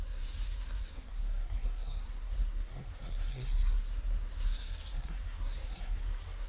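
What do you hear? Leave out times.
Small birds chirping: many short, high, falling calls, repeated throughout, over a low steady rumble.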